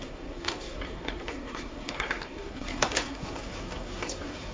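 Light rustling and small irregular clicks of things being handled on a shop counter, over a steady low hum.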